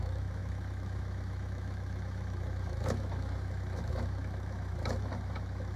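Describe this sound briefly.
Case 580N backhoe loader's 90 hp turbo diesel engine running steadily.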